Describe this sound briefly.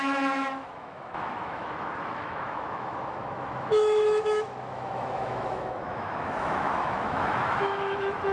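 Lorries passing at motorway speed with a steady rush of tyre and engine noise, and horns tooting several times.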